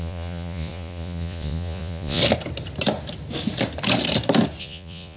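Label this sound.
toy cars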